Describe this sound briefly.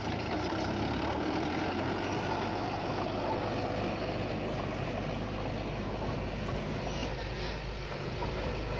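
Heavy diesel engine of earthmoving machinery running steadily.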